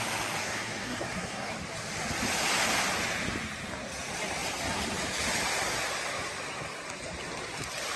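Small lake waves lapping and washing onto a sandy beach, the wash swelling and easing every few seconds, with wind buffeting the microphone.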